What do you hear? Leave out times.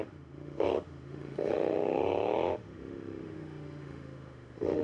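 Royal Enfield Continental GT 650's parallel-twin engine revving up and dropping back over and over as the bike is ridden along a rough dirt trail. Short knocks and rattles from the bumps cut in throughout.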